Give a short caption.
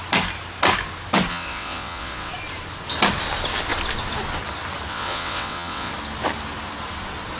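Hammer blows on a wooden swing-set frame.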